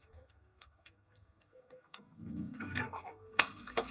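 Sliced onions frying in oil in a kadhai, with faint scattered crackles. About two and a half seconds in, a spatula starts stirring them with a scraping, shuffling sound, and knocks twice sharply against the pan near the end.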